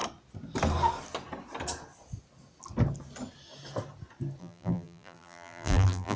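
Scattered knocks and bumps of handling in a workshop, with a door banging loudly about five and a half seconds in.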